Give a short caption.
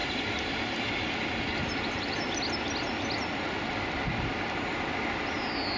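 Freight train running past.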